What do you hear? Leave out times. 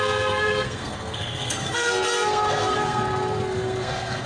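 Vehicle horns honking in a passing convoy of cars, vans and buses, over steady traffic noise.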